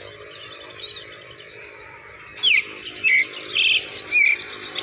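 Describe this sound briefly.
Birds calling repeatedly in alarm at a small drone, with sharp chirps that sweep quickly in pitch and short buzzy rattles, over a steady low hum.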